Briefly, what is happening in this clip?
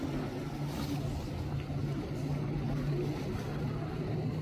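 Motor yacht engines droning steadily at speed, over the rushing of wake water and wind.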